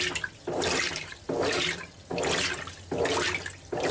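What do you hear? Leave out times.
Mueller Energy 8 kg top-load washing machine agitating a load of whites in its first rinse.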